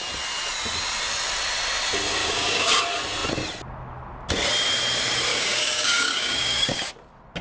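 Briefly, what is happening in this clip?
Milwaukee M18 FUEL compact band saw, with its brushless motor, cutting through 1-inch EMT steel conduit. A steady high whine from the motor and blade.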